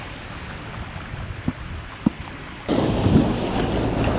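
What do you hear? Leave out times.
Wind buffeting the microphone over sea waves washing against shore rocks.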